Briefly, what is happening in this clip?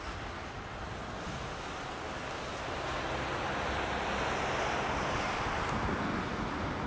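Jet noise from an Airbus A321neo's two CFM LEAP-1A turbofans at takeoff thrust, as the airliner rolls, rotates and lifts off.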